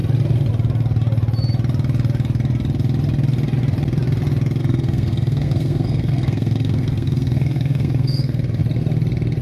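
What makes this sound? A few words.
motorcycle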